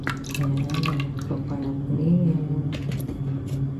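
Coconut milk pouring from a carton into a ceramic bowl, a thin stream splashing and dripping into the milk already there.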